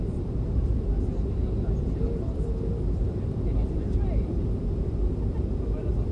Recorded inside a plane descending on London Stansted Airport.
Stansted, UK, 4 March